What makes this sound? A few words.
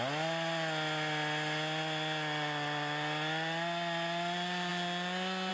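chainsaw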